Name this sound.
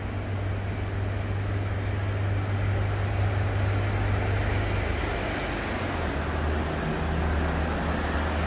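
traffic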